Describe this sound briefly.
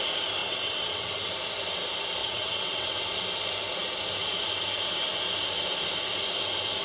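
CNC wood router's spindle running at high speed as its bit carves lettering into a wooden sheet.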